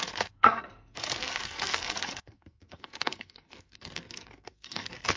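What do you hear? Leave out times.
Snack packaging being opened and handled by hand: plastic and foil wrappers crinkling and tearing, with many sharp taps and clicks, in a run of short bursts separated by brief pauses.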